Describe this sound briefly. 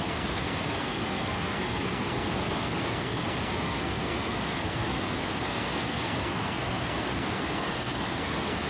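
Small creek waterfall, water cascading over rock ledges into a pool in a steady, unbroken rush.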